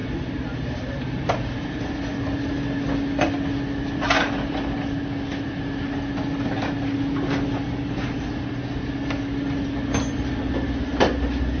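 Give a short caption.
Workshop of hand injection molding machines: a steady machine hum, broken by irregular metallic clinks and knocks of the lever presses and steel molds being worked.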